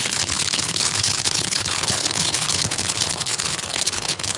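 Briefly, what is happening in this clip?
Black Cat Tropical Thunder ground fountain firework spraying sparks with a dense hiss and rapid crackling.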